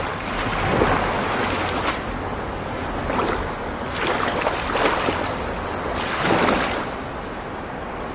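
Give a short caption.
Ocean surf: a steady wash of small waves breaking on the shore.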